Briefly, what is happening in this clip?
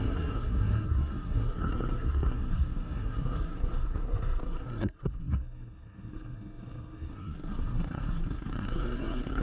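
Enduro motorcycle engine running over a rough trail, its pitch rising and falling as the throttle is opened and closed, over a steady low rumble.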